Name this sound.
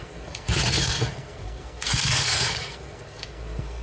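electric drill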